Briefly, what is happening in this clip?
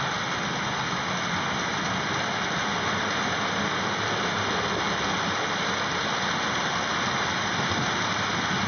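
Model trains rolling along the layout's track: a steady, dense rattle and hiss of small metal wheels on rail, with the hum of the running trains.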